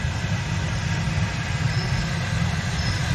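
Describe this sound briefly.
Steam locomotive approaching along the line, its rumble and hiss growing steadily louder.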